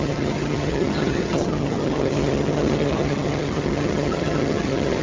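INNOVIA APM 256 rubber-tyred automated metro train coming to a stop at a station, heard from inside the front of the train. A short falling tone and a click come about one and a half seconds in as it halts, and the deep running rumble drops away, leaving steady station and cabin noise.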